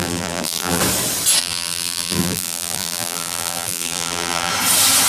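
Automatic eight-head volumetric oil filling machine running: sharp clicks and clunks from its pneumatic mechanisms, with two bursts of high air hiss over a steady mechanical background.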